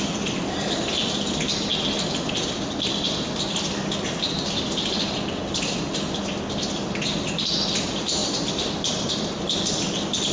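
A large group of children imitating rain with their hands and fingers: a dense, uneven patter of many small snaps and pats over a steady rustling hiss, like rainfall.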